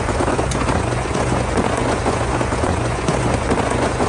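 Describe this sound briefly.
Heavy rain falling steadily on a tent: a dense, even hiss made up of countless small drop ticks.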